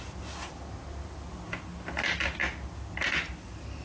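Large watercolor brush worked over damp watercolor paper, spreading paint: faint at first, then a short cluster of quick brushing strokes about two seconds in and another just after three seconds.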